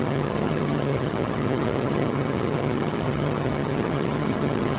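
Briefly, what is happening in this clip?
Steady road noise inside a moving car's cabin: tyres running on wet asphalt and the engine at cruising speed, an even rumble and hiss with no changes.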